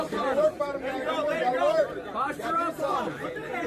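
Several voices talking and calling out at once: chatter from a crowd of spectators.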